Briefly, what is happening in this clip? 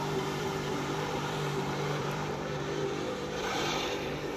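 Pickup truck engine revved up hard and held at high revs while its rear tyres spin and screech in a smoky burnout.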